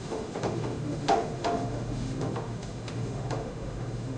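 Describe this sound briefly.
Ladle stirring and scraping a blackened kadai of onion-and-spice masala sizzling in oil for chole.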